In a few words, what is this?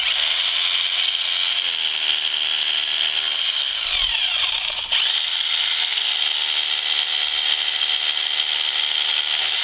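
rotary hammer drill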